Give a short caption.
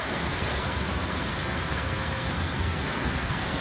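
Steady low rumble of motor yachts' engines and their wake passing on the canal, mixed with wind buffeting the microphone.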